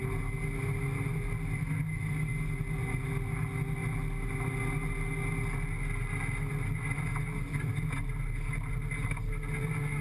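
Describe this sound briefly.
A rally car's 5.7-litre Hemi V8 running steadily at speed over sand, heard from inside the cockpit.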